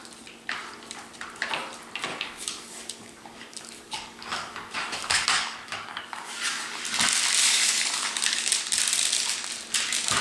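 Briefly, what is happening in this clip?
Bull terriers nosing at a plastic dog puzzle toy on a hard floor: irregular clicks and clatter of its plastic sliders and lids, with kibble being crunched.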